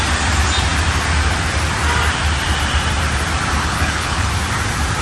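Distant city road traffic: a steady low rumble and hiss. A vehicle horn sounds briefly near the end.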